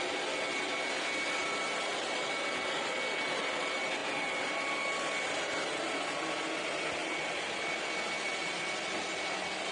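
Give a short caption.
ILIFE robot vacuum running across a tile floor: a steady whirring hum with a faint high whine.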